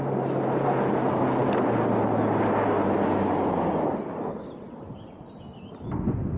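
Mercedes-Benz GLC 300d's four-cylinder diesel running hard through a slide on loose dirt, tyres scrabbling and spraying soil with a steady engine hum beneath. The sound swells and then fades away about four seconds in. Near the end a low rumble of wind on the microphone comes in.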